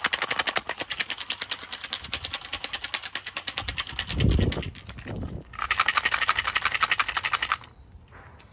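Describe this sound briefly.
Whole almonds rattling hard inside a small plastic bottle shaken rapidly, a fast, even run of sharp clicks, to break the nuts into pieces without a knife or cutting board.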